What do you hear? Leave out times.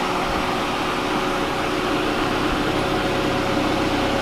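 Jeep Cherokee Trailhawk's engine running at low speed as the SUV crawls along a dirt trail, a steady engine hum under the noise of tyres on dirt.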